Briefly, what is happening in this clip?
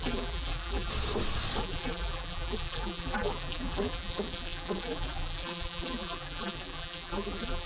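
Sliced pork neck sizzling in oil in a non-stick wok, with a steady hiss, while a wooden spatula scrapes and taps against the pan in irregular strokes as the meat is stirred.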